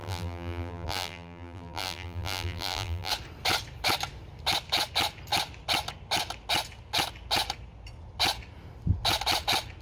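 EMG Salient Arms GRY M4 airsoft electric gun with a G&P i5 gearbox firing on semi-automatic: about twenty single shots, two to three a second, with a couple of short pauses between strings.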